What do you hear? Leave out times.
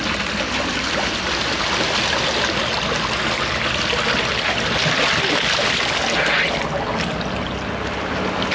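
Bass boat's outboard motor running low.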